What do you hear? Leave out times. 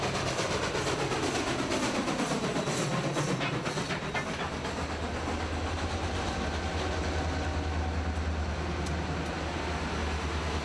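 Southern Railway 630, a 2-8-0 steam locomotive, blowing its steam whistle for a grade crossing.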